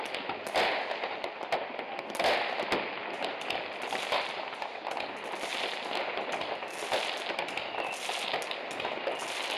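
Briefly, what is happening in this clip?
Fireworks: an unbroken string of firecracker bangs and rocket bursts over steady crackling.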